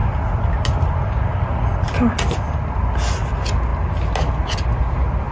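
A few light plastic clicks and taps of a key card being held and tapped against a door's card reader, the sharpest about two seconds in, over a steady low rumble.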